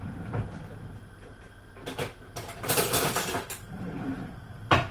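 Kitchen handling sounds: a light knock about two seconds in, a rustle or scrape lasting about a second, and a sharp clack near the end.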